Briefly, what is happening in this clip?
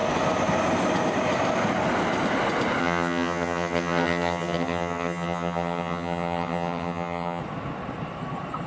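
Utsunomiya Line train running through the station: a loud, steady rumble of steel wheels on the rails with a clickety-clack over the rail joints and a faint high wheel squeal.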